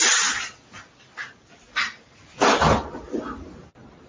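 A window being opened by hand: a rattle of the frame and latch just after the start, small knocks, then a louder clunk nearly three seconds in.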